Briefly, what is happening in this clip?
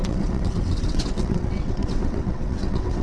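Tyne and Wear Metro train running along the track, heard from inside the carriage: a steady rumble of wheels on rail with a few faint clicks.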